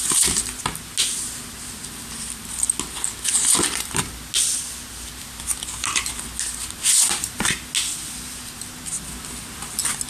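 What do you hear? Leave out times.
Tarot cards drawn from the deck and laid one by one onto a cloth-covered table.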